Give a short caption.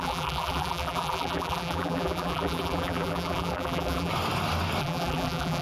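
Fox-body Ford Mustang's 5.0 V8 idling and running at low speed while the car creeps along. The engine note is steady and rises slightly a couple of times.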